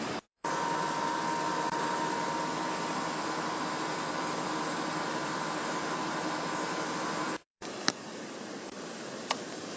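Steady rushing noise of wind in a snowstorm, with a faint steady hum under it, cut off abruptly twice; after the second cut the rush is quieter and two sharp clicks sound.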